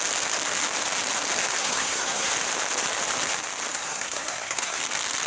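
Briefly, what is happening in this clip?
Long strings of firecrackers going off in a continuous, dense crackle of rapid bangs.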